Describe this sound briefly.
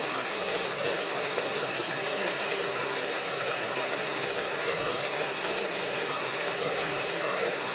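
Metal lathe running under power as its carbide turning tool takes the final finishing pass along a metal shaft. A steady machine hum with a few constant tones holds an even level throughout.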